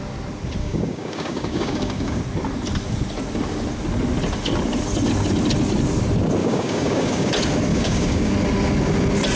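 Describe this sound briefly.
A train passing close by, its wheels clattering over the rail joints.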